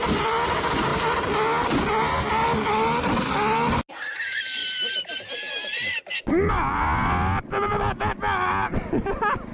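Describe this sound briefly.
Riding lawn mower engine running hard under load, its pitch rising and falling, as the mower bogs in deep mud with its rear tire spinning. The sound breaks off abruptly at a few points.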